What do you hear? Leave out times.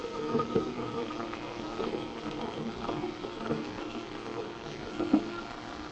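Fermented cabbage mash and liquid being poured from a glass jar into a mesh sieve over another glass jar.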